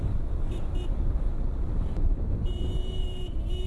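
Heavy wind rumble on a motorcycle rider's helmet mic while riding. A vehicle horn gives two short beeps about a second in, then a longer honk over the last second and a half.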